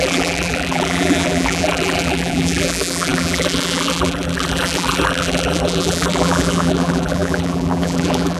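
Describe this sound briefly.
Small North Sea waves lapping and washing at the water's edge, close by.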